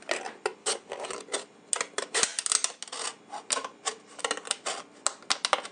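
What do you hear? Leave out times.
Scissors cutting through the thin aluminium wall of an energy-drink can.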